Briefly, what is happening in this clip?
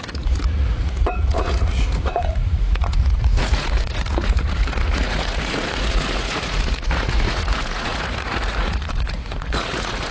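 Crinkling and rustling of a plastic salad bag as leaves are pulled out and dropped into a metal cup.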